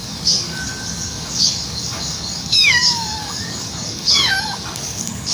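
Tabby kitten meowing twice, high-pitched calls that fall in pitch, about two and a half and four seconds in. Short faint high chirps recur about once a second underneath.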